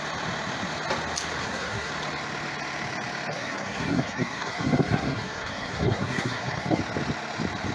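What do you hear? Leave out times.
A telehandler's diesel engine running steadily while it tows a yacht on a wheeled boat trolley.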